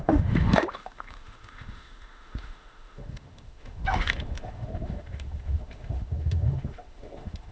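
Water splashing loudly against a GoPro at the sea surface for about a second, then the muffled, gurgling sound of the camera underwater, with a short rushing burst about four seconds in and low rumbling water movement.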